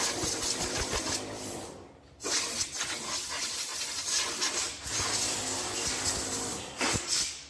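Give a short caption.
Compressed air from a blow gun blasting into an electric motor's open housing, blowing it out: a loud rushing hiss in two long blasts.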